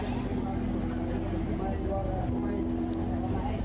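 Steady low rumble of a moving vehicle, heard from inside, with voices over it.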